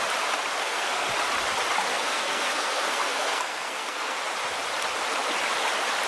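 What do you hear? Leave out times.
A small, shallow stream running over rocks: a steady rush of water.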